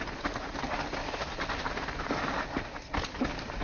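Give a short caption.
Mountain bike rolling downhill over a dirt and rock trail: steady tyre noise on the ground with a constant rattle of chain and frame as it goes over bumps.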